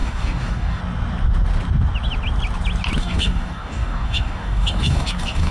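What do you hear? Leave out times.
Small songbirds at a backyard feeder chirping in short, quick runs of high notes, over a steady low rumble with a few low thumps and flutters.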